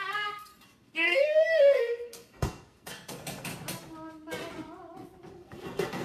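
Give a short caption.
A voice singing two long, wavering notes.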